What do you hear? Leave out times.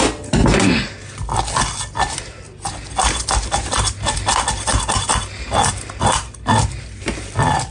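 A small stainless-steel bowl's rim scraping the scales off a whole hilsa fish in rapid, irregular short strokes, a dense scratchy clicking.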